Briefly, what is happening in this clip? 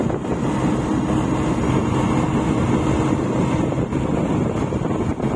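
Steady wind rush on the microphone of a moving bike, with the road hum of the ride underneath.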